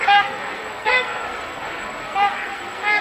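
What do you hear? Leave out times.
A flock of geese honking: a dozen or so short, irregular calls, some overlapping, heard over a steady hiss.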